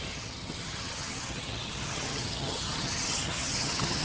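Cloth wiping a chalkboard in repeated strokes, a rubbing hiss that swells and fades with each stroke.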